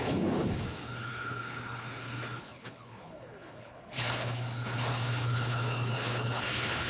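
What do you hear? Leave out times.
Dyson hand dryer blowing hard with a steady motor hum.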